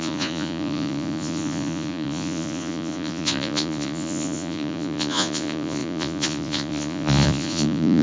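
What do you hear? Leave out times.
Light clicks and small rattles of hands working at a Yamaha Serow 250 motorcycle's handlebar controls, over a steady hum.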